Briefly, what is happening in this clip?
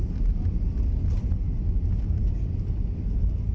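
Loud, steady low rumble inside the cabin of a jet airliner during its landing roll, with ground spoilers raised: engine noise and the wheels running on the runway as the plane slows.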